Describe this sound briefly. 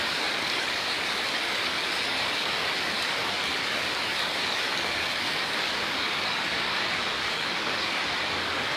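Heavy rain falling steadily, an even hiss.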